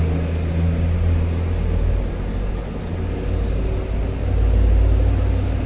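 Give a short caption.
City road traffic.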